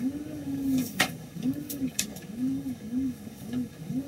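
A woman humming softly with closed lips: a string of short rising-and-falling notes like a repeated tune. A few light clicks come from her hands working in her hair.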